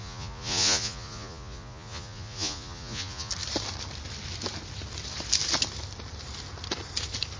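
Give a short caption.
Footsteps and handling noises on dry, gravelly ground: scattered crunches and clicks, a few louder ones, over a steady low rumble.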